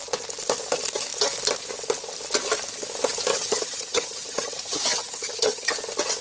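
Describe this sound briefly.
Shallots, garlic, lemongrass and chili sizzling in oil in an aluminium pot, stirred with a metal ladle that scrapes and clicks against the pot many times.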